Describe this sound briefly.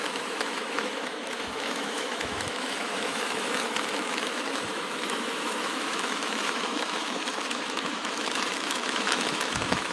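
Rain falling.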